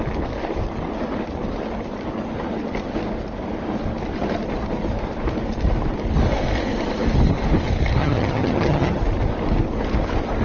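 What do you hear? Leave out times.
Wind rushing over an action camera's microphone as a mountain bike rolls over bare sandstone. Underneath there is tyre noise on the rock and scattered small clicks and rattles from the bike.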